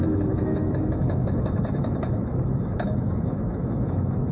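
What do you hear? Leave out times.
Road noise inside a Honda car driving on an unpaved dirt road: a steady, loud rumble of tyres and suspension on the rough surface.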